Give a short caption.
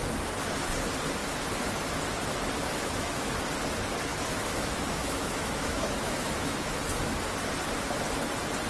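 Steady rain falling.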